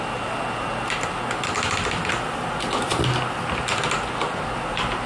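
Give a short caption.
Typing on a computer keyboard in short bursts.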